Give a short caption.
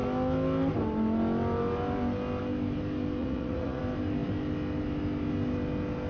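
Lamborghini Huracán Performante's naturally aspirated V10 on its stock exhaust, heard from inside the car, pulling through the gears.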